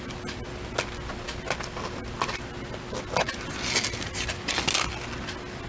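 Small craft scissors snipping the metallic thread strings of a card: a series of quiet, sharp snips at uneven intervals, with some faint rustling about three and a half to four and a half seconds in.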